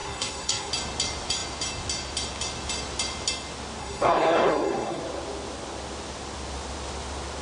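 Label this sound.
train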